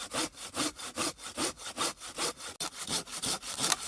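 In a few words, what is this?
hand saw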